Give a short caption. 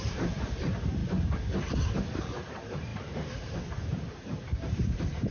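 BR Standard Class 9F steam locomotive standing and letting off steam: a loud, steady hiss.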